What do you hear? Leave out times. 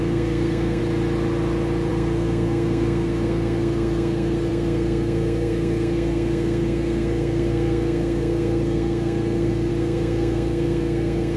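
Ford Transit Custom's 2.2 diesel engine, heard from inside the cab, running steadily at held-up revs of around 3000 rpm to flush DPF cleaning fluid through the particulate filter.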